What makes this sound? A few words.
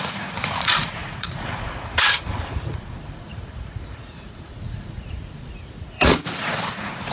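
shotgun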